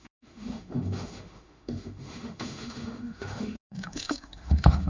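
Dark liquid marinade pouring and dripping onto a gutted fish in a plastic basin, with wet squelching as gloved hands handle the fish. The loudest splashes and clatter come near the end.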